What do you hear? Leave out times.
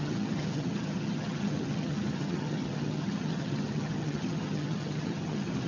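Steady, unbroken rushing noise, heaviest in the low-middle range, with no change in level or pitch.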